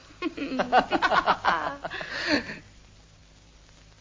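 A man and a woman laughing softly together for about three seconds, the laughter dying away near the end.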